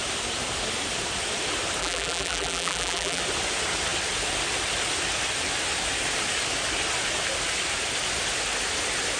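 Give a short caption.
Waterfall rushing.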